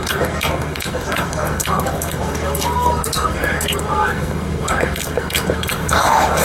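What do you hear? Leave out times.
Close-miked eating of instant cup noodles: a steady run of small wet chewing clicks.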